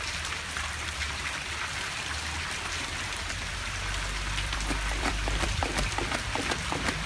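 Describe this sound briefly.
Steady rain hissing on the grass.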